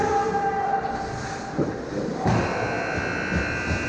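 Ice hockey play heard from the goal: skate blades scraping on the ice under a steady whining hum, with a sharp stick or puck knock about halfway through and a louder one past the middle.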